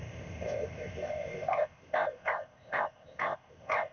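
Radio receiver hiss and hum with a faint distant voice, cut off suddenly a little under two seconds in; then a dog barks six times in quick succession, about two barks a second.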